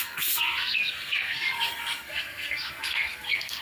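A small bird chirping faintly: a run of short, falling chirps about three a second, then two more near the end.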